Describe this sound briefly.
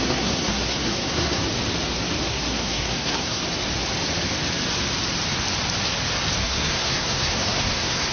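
Heavy downpour of a thunderstorm hissing on pavement, cars and roofs.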